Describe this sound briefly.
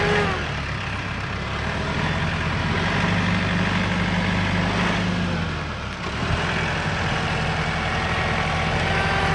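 A vehicle engine running, its speed and pitch rising and falling a few times.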